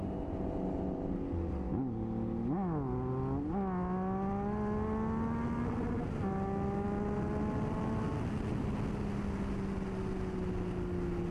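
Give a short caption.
Motorcycle engine pulling hard through the gears, its pitch climbing and dropping back at each of several upshifts.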